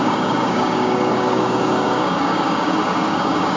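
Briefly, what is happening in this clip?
Milling machine running.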